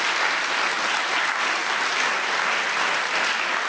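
Audience applauding steadily in a hall at the end of a talk.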